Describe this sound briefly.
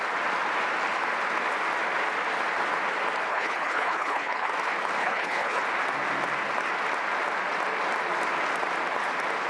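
Large audience applauding steadily and heavily right after an orchestral and choral performance ends, the orchestra's last chord dying away in the first moment.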